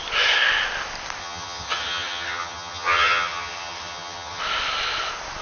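A man breathing close to the microphone while walking: about six soft breaths, roughly one a second.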